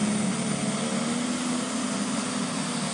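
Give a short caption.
John Deere pulling tractor's turbocharged engine at full throttle under the load of the sled, its pitch wavering.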